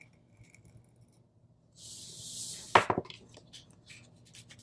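A cutting blade drawn across a sticker on paper: a faint start, then a hissing scrape for about a second, a sharp knock about three seconds in, and a few lighter scratches after. The blade is struggling to cut, which is taken to mean it needs sharpening.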